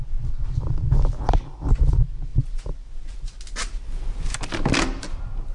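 Footsteps and knocks from walking up the entrance steps. About four and a half seconds in comes a sharp metal click of the door handle and latch as a wooden front door is pushed open.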